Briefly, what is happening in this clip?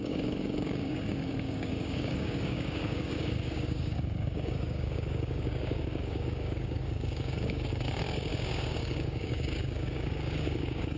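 KTM enduro dirt bike engine running under a rider's throttle, heard from the rider's helmet.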